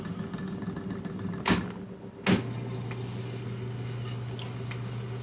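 Sony TC-350 reel-to-reel tape deck being switched over: two sharp clunks of its transport controls, about a second and a half and two seconds in, between stretches of quiet mechanical running. After the second clunk a steady low hum holds.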